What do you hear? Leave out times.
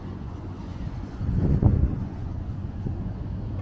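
City street ambience on a rainy day: traffic going by on wet roads under a steady low rumble, with passers-by talking. A few short, louder low rumbles stand out.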